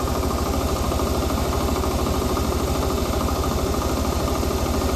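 10 hp diesel engine of a homemade 5 kW generator idling steadily at low speed, with an even, fast low pulsing.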